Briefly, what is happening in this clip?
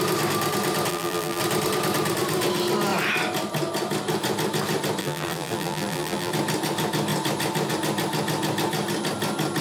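CNY E900 computerized embroidery machine stitching a design, its needle running in a fast, even rhythm while the hoop carriage moves.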